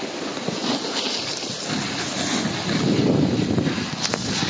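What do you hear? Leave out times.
Wind buffeting the microphone of a skier on the move, with the hiss of skis sliding and carving on packed snow.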